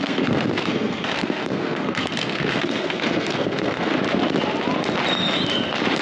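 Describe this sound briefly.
Many fireworks and firecrackers going off at once in a dense, continuous crackle of overlapping pops and bangs.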